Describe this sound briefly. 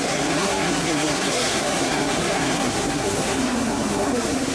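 Food filling and packing machine running: a steady mechanical hum and whir with a low droning tone.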